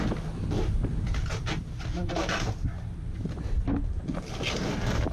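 Thin black plastic garbage bag crinkling and rustling in short bursts as its knot is worked open by hand, with a sharp knock about four seconds in.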